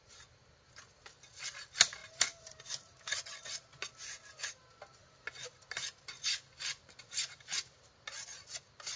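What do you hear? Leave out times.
A blade scraping bamboo in short, irregular strokes.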